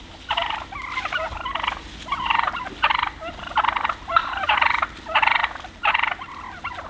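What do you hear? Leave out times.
A flock of wild turkeys calling.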